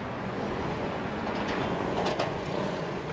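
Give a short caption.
Steady road and traffic noise around a scooter in city traffic.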